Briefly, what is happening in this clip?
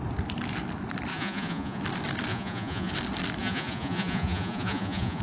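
Plastic courier mailer bag crinkling and crackling as it is handled and crumpled in the hand.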